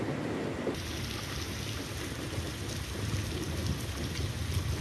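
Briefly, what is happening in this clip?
Heavy rain falling on flooded paving, with rainwater running and splashing.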